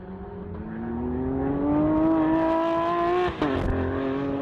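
Lamborghini Aventador SVJ's V12 engine accelerating hard, its note climbing steadily and growing louder. About three and a half seconds in the note breaks briefly for an upshift, then carries on at lower revs.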